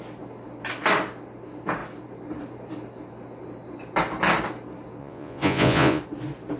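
Wood and metal knocks and clunks as a brass drawer pull and screwdriver are set down on a countertop and a wooden dresser drawer is handled. There is a sharp knock about a second in, two more clunks a little after four seconds, and the loudest cluster of bumps near six seconds.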